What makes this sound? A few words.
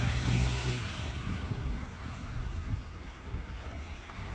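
rain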